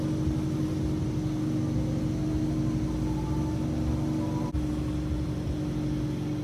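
Engine running steadily at a constant pitch over a rushing noise, with a brief break just past four seconds in.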